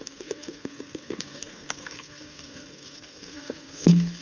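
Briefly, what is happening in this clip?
Steady high-pitched drone of insects.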